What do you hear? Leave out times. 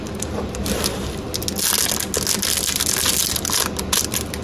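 Small clear plastic bag crinkling and rustling as it is unwrapped from a tumbled stone.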